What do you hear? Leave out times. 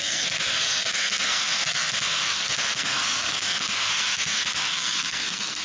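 N-gauge model train (TOMIX Kintetsu 80000 series Hinotori, six cars) running on track: a steady hiss of motor and wheels with fast light clicks as the wheels cross rail joints, growing louder as it approaches.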